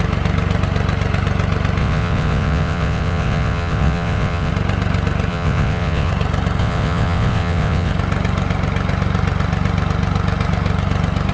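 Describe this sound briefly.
Diesel farm tractor engine running steadily under load as the tractor works over a loose sand bank, a rear tyre churning up sand.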